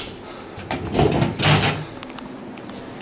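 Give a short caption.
A door being handled.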